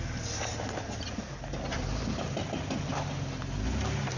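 Jeep Wrangler engine running at low revs as it crawls over rocks, with scattered crunches and sharp clicks from the tyres on stone.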